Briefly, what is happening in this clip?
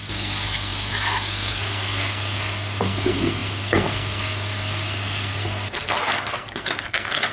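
Kitchen knife chopping mushroom stems on a wooden cutting board.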